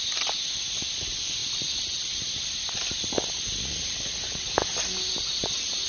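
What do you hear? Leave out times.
Steady high-pitched drone of a forest insect chorus, with scattered small clicks and splashes as a pangolin wades into a shallow stream and swims.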